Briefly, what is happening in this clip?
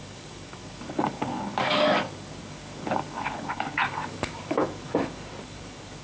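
Tableware at a meal: a knife or server cutting and lifting a tart from its dish.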